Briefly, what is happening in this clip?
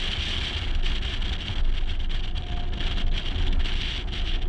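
Mercedes-Benz 300 SL under way, heard from a camera mounted outside on its flank: a steady rush of wind and road noise over the microphone, with the car's straight-six engine running underneath.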